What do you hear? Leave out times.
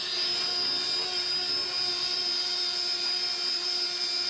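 Electric blender motor running at a steady high speed, blending a banana milkshake.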